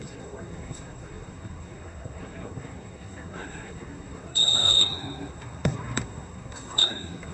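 A referee's whistle blows one firm blast. About a second later a football is kicked with a sharp thump, and a short second whistle blast follows, with players' voices shouting in the background.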